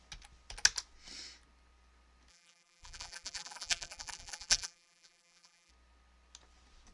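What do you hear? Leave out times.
Typing on a computer keyboard: three runs of fast keystrokes separated by pauses, with scattered single key presses between.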